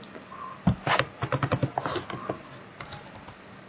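Computer keyboard typing: a quiet run of short keystrokes from about a second in to about two and a half seconds in.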